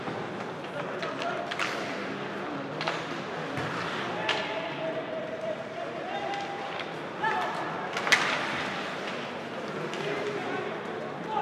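Ice hockey game heard from the stands: spectators' voices and calls over the rink's murmur, with sharp clacks of sticks and puck, the loudest about eight seconds in.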